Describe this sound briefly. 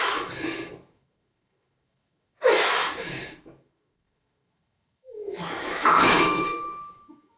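A man's hard, forceful breaths, one with each bench-press repetition.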